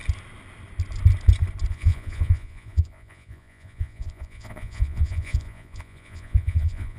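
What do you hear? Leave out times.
Downhill mountain bike ridden fast down a rough dirt trail: irregular low thumps and wind buffeting the microphone, with light rattling of the chain and bike.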